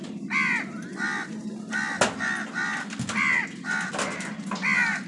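House crows cawing, about ten harsh caws in a row, the longer arching ones about half a second in, midway and near the end, with shorter clipped caws between. A steady low hum runs underneath.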